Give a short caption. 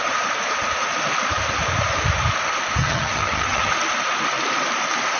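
Swollen, muddy river in flood rushing past an eroding sandy bank: a steady, unbroken rush of water.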